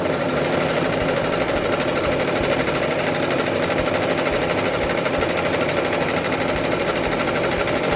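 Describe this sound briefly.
Domestic sewing machine stitching a seam through layered fabric at a steady, even speed.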